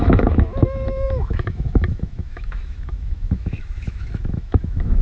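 Wind buffeting the microphone as a steady low rumble, with scattered clicks and knocks and one brief held tone about a second in.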